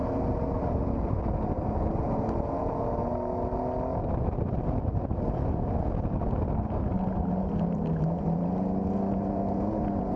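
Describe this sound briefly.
Dirt-track stock car's engine racing, heard from inside the cockpit: loud.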